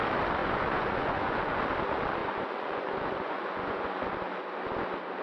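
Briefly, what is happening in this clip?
Radio-controlled Cessna 188 model plane in flight, heard from its onboard camera: a dense rush of propeller and wind noise with faint steady motor tones.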